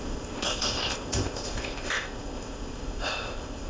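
A few faint, light clicks and knocks as a pot gripper takes hold of a hot earthenware pot (ttukbaegi) and lifts it off a gas burner.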